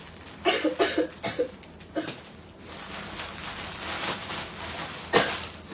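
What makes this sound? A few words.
cough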